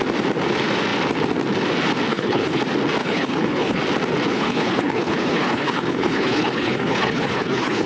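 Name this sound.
fireworks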